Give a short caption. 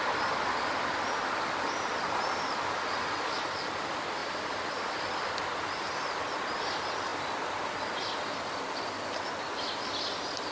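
Swallows calling: many short, high chirps in quick succession, over a steady background noise.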